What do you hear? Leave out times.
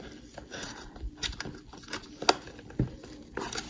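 Cardboard watch box worked open by hand, its stuck inner tray being pried out: faint rustling and scraping.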